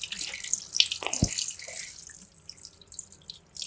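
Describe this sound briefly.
Handheld shower sprayer running, water spattering onto a face and into a shampoo basin as facial cleanser foam is rinsed off.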